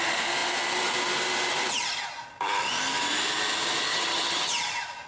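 Hitachi electric circular saw with a 185 mm blade running free, not cutting. It runs at a steady high whine, winds down with a falling whine about two seconds in, starts again and spins back up, then winds down once more near the end.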